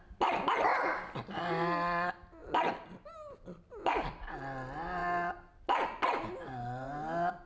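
Pugs giving repeated drawn-out, wavering howling barks, each a second or so long, with a few quick high whining glides about two and a half seconds in.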